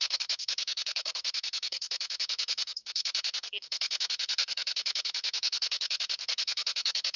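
Radio static chopped into rapid even pulses, about a dozen a second, from a ghost-hunting spirit box sweeping through stations. It cuts out for a moment about two and a half seconds in.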